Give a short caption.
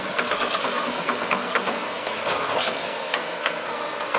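Komatsu PC200LC-8 hydraulic excavator running, its diesel engine and hydraulic pump working steadily as the boom, arm and bucket move. Loud bursts of hissing come and go a few times over the steady machine noise.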